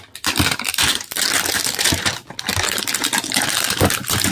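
Clear plastic shrink wrap crinkling and tearing as it is pulled off a cardboard toy box, an irregular crackling with a few brief pauses.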